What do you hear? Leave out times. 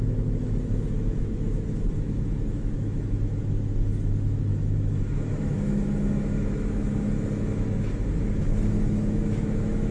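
The diesel engine of a 2006 Isuzu LT133P bus running under way, with a steady drone.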